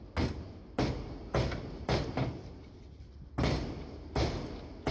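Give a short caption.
Lever chain hoist ratcheting as the chain is tightened to pull out the crushed rear corner of a car body.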